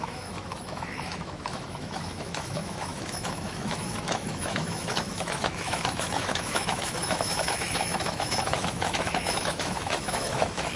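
Hooves of many horses clattering over hard desert ground as a band of riders moves along. The beat is dense and irregular and grows slowly louder.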